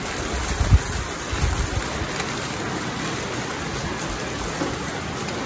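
Aluminium foil crinkling and rustling as it is wrapped and rolled around a meat roll, with a low thump about half a second in.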